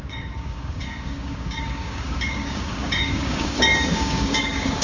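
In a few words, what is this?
freight train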